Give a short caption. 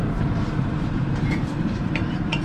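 Chicken wings sizzling in a wok as the cola-and-soy sauce reduces to a glaze, over a steady low rumble.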